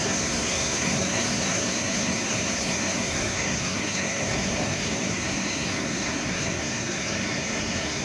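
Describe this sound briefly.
Steady machinery drone of a quayside crane working a remote-controlled clamshell grab in a ship's bulk cargo hold.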